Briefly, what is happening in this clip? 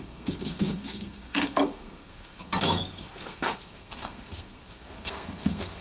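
Handling sounds from dismantling and cleaning an old wooden fillister plane: scattered knocks and clinks of its metal iron, fittings and hand tools against the wooden body and the table, with stretches of scraping and rubbing.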